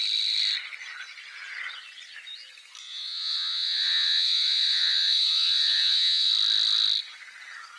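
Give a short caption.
Savi's warbler reeling: three long, steady, high-pitched trills.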